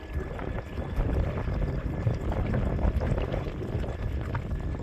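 Water rushing and splashing along a canoe's hull as it runs flat out under an electric trolling motor, with wind buffeting the microphone and a faint steady whine throughout.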